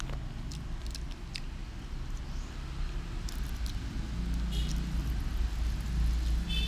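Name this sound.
traffic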